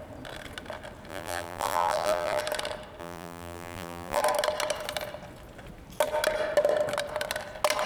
Schloßbezirk, Karlsruhe, Germany - Walz fuer ein Plastik
the empty terrasse of the Schlosscafe where one plastic cup is dancing in the wind.